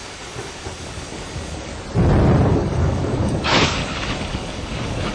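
Thunderstorm: rain hissing, then a clap of thunder breaks about two seconds in and rumbles on.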